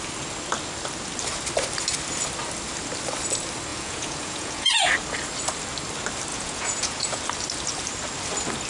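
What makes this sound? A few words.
squeak toy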